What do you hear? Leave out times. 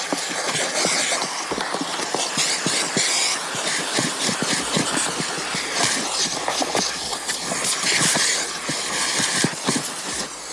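Vacuum cleaner running with a narrow crevice nozzle pushed over car floor carpet: a steady loud suction hiss with many small clicks and crackles as the nozzle works the carpet.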